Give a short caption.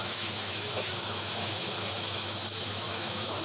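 Cumin seeds sizzling in hot oil in a kadai: a steady hiss with a few faint pops as the seeds crackle during tempering.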